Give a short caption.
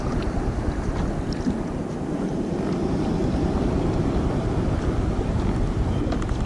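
Wind buffeting an action-camera microphone in a kayak on choppy sea: a loud, steady low rumble.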